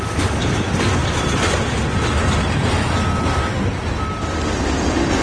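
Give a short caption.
Freight cars rolling past at close range: a steady rumble of steel wheels on rail, with clicks as the wheels cross the rail joints.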